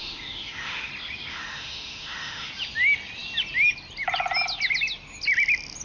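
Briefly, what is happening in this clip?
Forest ambience of songbirds chirping and singing in bouts of quick, high, sweeping notes over a faint steady background hiss.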